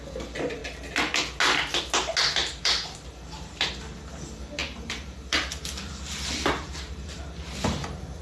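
Kitchen handling sounds: a plastic cooking-oil bottle crackling and clicking in the hand, with light taps and knocks on the countertop, coming in irregular clusters.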